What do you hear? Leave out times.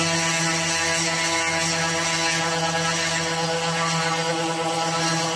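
Ridgid electric orbital sander running steadily on a wooden tabletop: a constant motor hum with the hiss of the abrasive pad over the wood.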